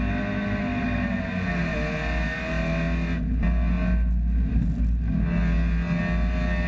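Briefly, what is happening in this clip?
Mazda Miata race car's four-cylinder engine heard from inside the cabin, revs rising and falling again and again as it is driven hard, over a heavy low rumble.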